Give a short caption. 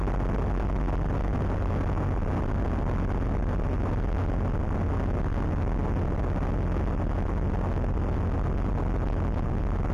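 Single-engine light aircraft's engine and propeller running in flight, heard from inside the cockpit: a loud, steady drone with a strong deep hum underneath.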